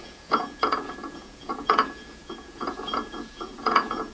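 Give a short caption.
Potter's banding wheel being turned by hand.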